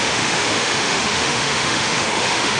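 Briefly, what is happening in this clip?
Waterfall cascades rushing, a loud steady wash of water noise.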